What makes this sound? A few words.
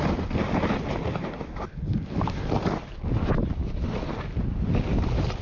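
wind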